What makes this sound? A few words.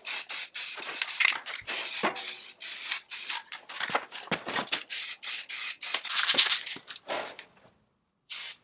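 spray paint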